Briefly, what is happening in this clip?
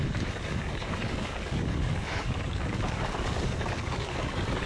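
Wind buffeting the helmet or chest camera's microphone over the rumble of a mountain bike rolling fast down a rocky dirt trail, with tyres crunching over stones and the bike rattling over bumps.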